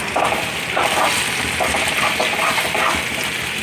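Pickle masala gravy with vinegar sizzling in a kadai while a spatula stirs it, with soft, irregular scrapes against the pan through the steady sizzle.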